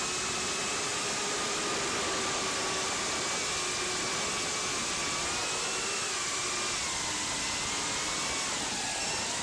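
Motors and propellers of a small FPV cinewhoop drone heard through its onboard camera's microphone: a loud whine that shifts in pitch with the throttle over a heavy rush of prop wash and wind. The pitch dips and climbs again near the end.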